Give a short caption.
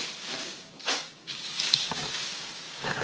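Masking tape being peeled off and plastic masking sheet being pulled away.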